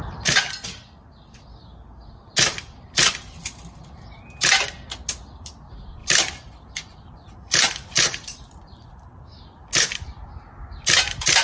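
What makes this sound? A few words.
air pistol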